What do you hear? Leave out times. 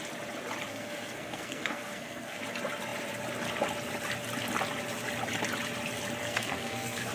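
Top-loading washing machine running: a steady motor hum under water churning and sloshing as the agitator works a load of clothes.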